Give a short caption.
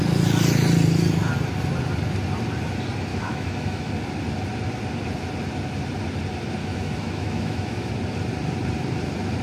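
Hitachi diesel-electric locomotive 4512 idling while standing, a steady engine drone with a faint steady whine. Motorcycles and cars pass close by several times, their pitch falling as they go.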